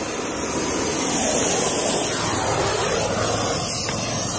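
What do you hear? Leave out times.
Gas welding torch flame hissing steadily as it heats a seized lug nut on an alloy wheel. The nut is stuck fast on a wheel stud with stripped threads, so it is being heated to melt it off.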